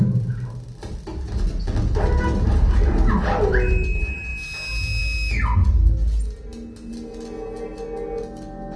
cologne, deutz mülheimer str, gebäude, visual sound festival, michael vorfeld - koeln, deutz mülheimer str, gebäude 9, visual sound festival, die schrauber
soundmap nrw: social ambiences/ listen to the people - in & outdoor nearfield recordings